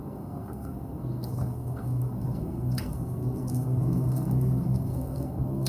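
Chewing a mouthful of chicken biryani, with wet mouth sounds and a few faint clicks of lips and tongue. A low steady hum runs underneath from about one and a half seconds in.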